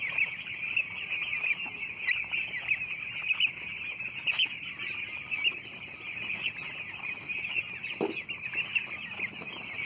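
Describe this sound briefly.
A flock of young domestic turkeys calling nonstop: many overlapping high-pitched peeps and chirps, with a few louder calls standing out now and then.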